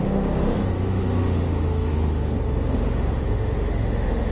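Honda DCT adventure motorcycle's parallel-twin engine under way: the revs climb, drop with an upshift about a second in, then hold steady.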